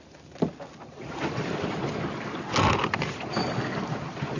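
Wind buffeting the microphone with water sloshing around a small paddle boat, starting about a second in, with a light knock just before it and a loud thump near three seconds.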